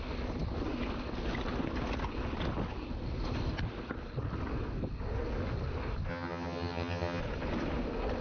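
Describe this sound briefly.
Wind rushing over the camera microphone on a mountain bike descending a dirt trail, a steady low rumble, with tyres rolling over dirt and many quick knocks and rattles of the bike over bumps.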